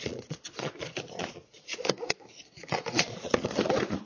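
Cardboard box of a Swiffer WetJet mopping kit being torn and pried open by hand: irregular tearing and crinkling with many sharp clicks.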